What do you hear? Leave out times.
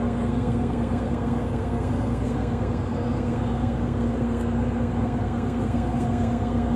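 Steady mechanical hum inside a city bus standing with its machinery running, carrying two constant tones, one low and one higher, over a low rumble.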